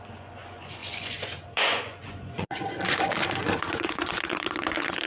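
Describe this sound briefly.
Crackly rustling handling noise close to the microphone.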